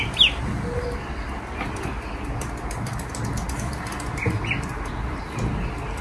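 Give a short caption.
Ducklings peeping.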